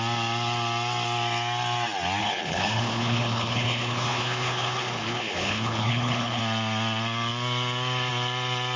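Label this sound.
chainsaw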